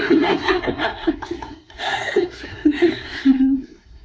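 A woman laughing, a quick run of repeated ha-ha pulses for about a second and a half, then more laughing after a short break.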